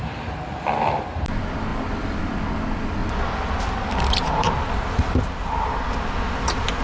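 Steady low rumble, with a few light clicks and one sharp knock about five seconds in, from a phone and a lace curtain being handled in the back of a small car.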